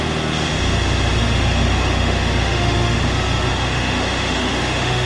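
Jet airliner's engines running steadily as it taxis, a continuous rush of engine noise over a low rumble.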